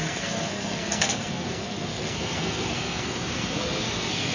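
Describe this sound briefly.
Thai omelette frying in oil in a wok over a gas burner: a steady sizzle over the burner's rush.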